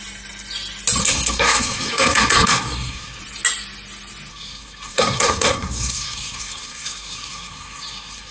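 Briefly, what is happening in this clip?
A wooden spoon stirring tomato paste frying in oil in an aluminium pot, scraping and knocking against the metal sides in irregular strokes over a light sizzle.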